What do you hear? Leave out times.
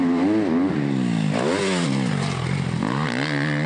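KTM motocross bike's engine revving up and down as it is ridden around the track, its pitch rising and falling over and over with the throttle and gear changes.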